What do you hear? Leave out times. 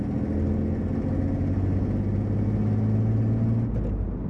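Chevrolet Silverado K1500 pickup's throttle-body-injected engine running steadily in fifth gear at road speed, heard inside the cab.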